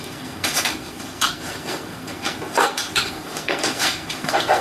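Irregular clicks, knocks and scrapes of a shipping box packed with styrofoam being unpacked, with the packing worked loose. The sharpest knocks come about two and a half seconds in and near the end.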